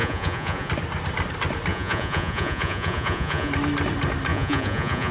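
A Honda scooter's single-cylinder engine idling steadily, with a rapid, even ticking over its low hum.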